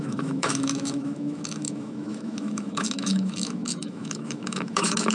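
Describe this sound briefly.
Metal hand tools and small steel parts clicking, clinking and scraping on a snowmobile primary clutch as its weight pins are taken out.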